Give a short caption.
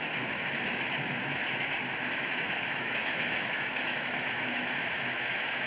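Model train running along the track: a steady rushing rumble of its wheels on the rails with a faint low motor hum.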